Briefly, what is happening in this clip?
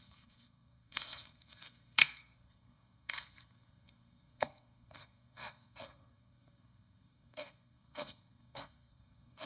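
Pencil writing on paper: short, irregular scratching strokes.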